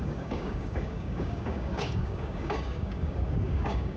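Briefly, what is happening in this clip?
Express train coaches running out of a station, a steady low rumble with the wheels clicking irregularly over rail joints and points.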